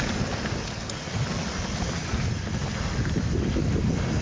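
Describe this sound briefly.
Wind buffeting an action-camera microphone and the rush of a steel hardtail mountain bike riding fast down a rough trail, with occasional knocks and rattles from the bike.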